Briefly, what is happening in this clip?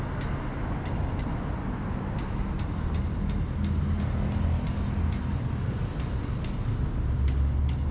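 Steady city street traffic.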